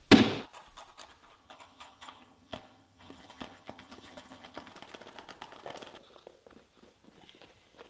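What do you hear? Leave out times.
Scattered knocks, taps and rubbing.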